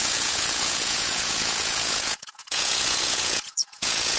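Electric air pump running as it inflates a flocked blow-up airbed, a steady rushing whir. It cuts out briefly twice, with a short sharp click in the second gap.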